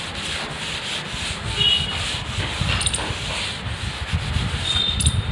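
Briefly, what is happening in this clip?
A chalkboard being wiped clean.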